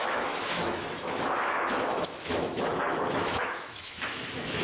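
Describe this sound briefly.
Thin sheet-metal absorber plate being slid and flexed into place beneath copper tubing on foil-faced insulation board: irregular scraping and wobbling of the sheet, with knocks.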